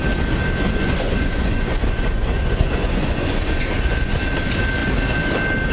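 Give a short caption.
Freight cars of a long mixed freight train rolling past: a steady rumble of steel wheels on the rails with scattered clicks, and a steady high-pitched tone running through it.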